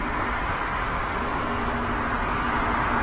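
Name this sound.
vehicle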